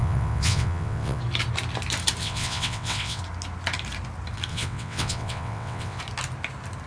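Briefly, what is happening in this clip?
Small survival-kit items being handled and packed into a plastic water bottle.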